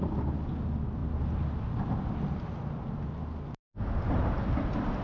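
Wind buffeting the microphone on an open boat, a steady low rumble broken by a brief gap of silence about two-thirds of the way through.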